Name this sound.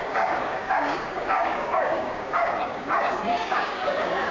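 dog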